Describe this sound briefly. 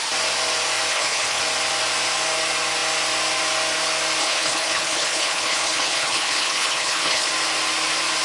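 Angle grinder running with a folded-paper cutting disc, grinding into a coconut's hard shell: a steady rushing whine that jumps abruptly in level a few times. A steady motor hum shows through in the last part.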